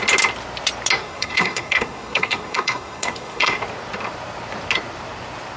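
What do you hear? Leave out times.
Socket ratchet clicking in short runs as it is swung back between strokes, tightening the bolt of a homemade press that draws a new trailing arm bushing into its bore.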